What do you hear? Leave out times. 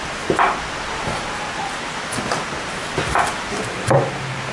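Kitchen knife chopping broccoli on a wooden cutting board.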